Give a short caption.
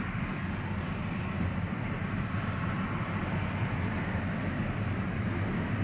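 Jet engine noise from a KLM Boeing 747-400 on final approach, a steady rush that slowly grows louder as the aircraft nears.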